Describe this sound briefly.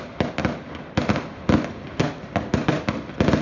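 Fireworks display.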